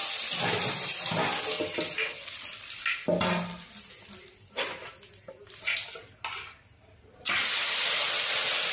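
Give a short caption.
Hot oil sizzling in a wide aluminium pan as ingredients go in, with a steel ladle scraping and stirring.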